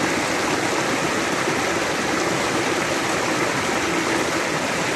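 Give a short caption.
Spring water gushing strongly out of a rocky bank and splashing over stones: a steady rushing of falling water.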